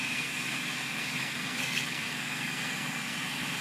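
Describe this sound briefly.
Steady hum of heavy vehicle engines, fire trucks running with traffic behind.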